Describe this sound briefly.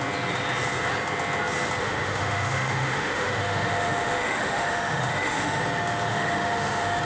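Corded electric dog clipper running with a steady buzz as it shaves through a St. Bernard's matted coat.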